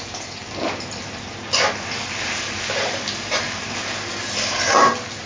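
Freshly chopped onions sizzling in hot oil in a metal karahi, stirred with a spatula that scrapes against the pan a few times, the loudest scrape about four and a half seconds in.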